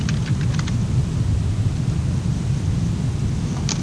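Computer keyboard keys tapped in a quick run of clicks during the first second, with one more click near the end, over a steady low room hum.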